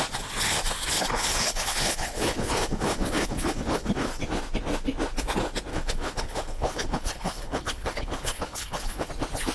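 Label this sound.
chewing crisps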